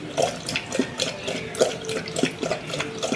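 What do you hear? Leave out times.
A golden retriever lapping water from a plastic container: a quick, uneven run of wet laps and splashes.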